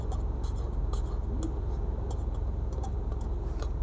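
Pen writing on paper: a quick, irregular series of short scratching strokes as a word is written out by hand, over a low steady hum.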